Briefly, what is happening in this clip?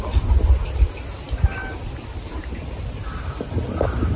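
Insects chirping in the grass.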